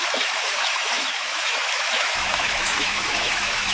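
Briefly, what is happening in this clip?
A metal spoon stirring a crisp, dry bhel mix of fried namkeen and chana in a ceramic bowl. It makes a steady crackly rustling.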